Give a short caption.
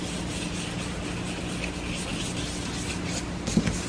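Foam ink-blending brush rubbing ink onto embossed cardstock.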